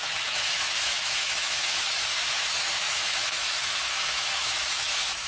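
Soy sauce sizzling hard as it hits hot pork slices in a nonstick wok: a dense, steady sizzle that eases off a little about five seconds in.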